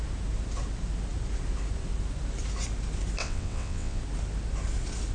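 Hands handling a homemade air gun's wooden stock and tube barrel: faint rubbing and scattered light clicks, with one sharper click a little under three and a half seconds in, over a low steady hum.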